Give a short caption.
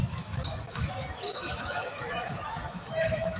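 Several basketballs bouncing irregularly on a hardwood gym floor, with dribbles and bounces overlapping, in a large reverberant gym.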